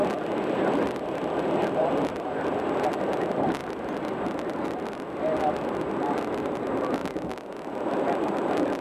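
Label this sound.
car road noise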